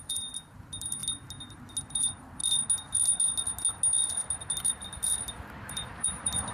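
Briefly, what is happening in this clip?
Small metal-tube wind chime jangling and ringing in irregular clusters of strikes as a bulldog puppy chews and noses its hanging tubes.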